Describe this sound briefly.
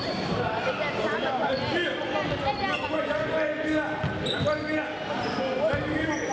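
Basketball game sounds echoing in a large gym: a ball bouncing on the hardwood court, short sneaker squeaks, and the voices of players and spectators throughout.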